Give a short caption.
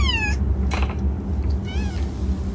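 Kittens shut in pet carriers meowing unhappily, about six drawn-out meows, each falling in pitch. A steady low hum runs underneath.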